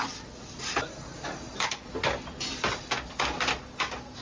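Terracotta baking dishes and a long oven peel clacking and scraping as the dishes are loaded and slid into a stone oven: an irregular run of sharp knocks, about ten of them.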